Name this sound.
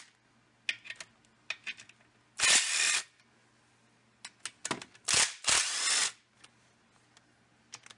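ratchet wrench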